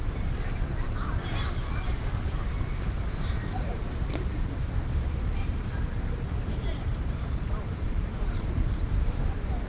古莊公園, Taipei City - in the Park
in the Park, Child, Construction sound